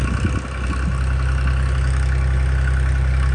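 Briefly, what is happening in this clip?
Bernards W1050C compact wheel loader's diesel engine running as the machine drives and manoeuvres, its note rising and falling.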